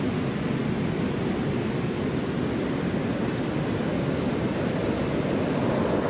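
Big surf breaking: a steady, loud rush of crashing waves and whitewater, growing slightly louder near the end.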